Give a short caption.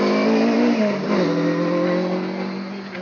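Classic Mini rally car launching from a stage start. Its engine is held at steady revs.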